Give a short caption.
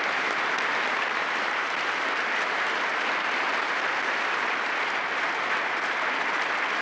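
Large audience applauding steadily for a long stretch.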